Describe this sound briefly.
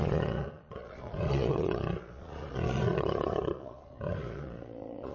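Lion roaring and growling, loud, in a string of long roars separated by short breaks.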